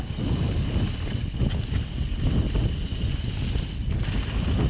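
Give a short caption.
Wind buffeting the microphone of a handlebar-mounted camera as a mountain bike rolls fast downhill on a dirt singletrack, with the tyres rumbling and the bike rattling and knocking over bumps.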